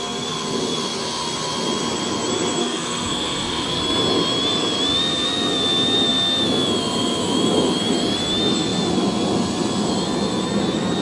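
HobbyKing X900 tricopter's three electric motors and propellers running in flight: a high whine that wavers up and down in pitch over a steady propeller buzz, growing a little louder about four seconds in.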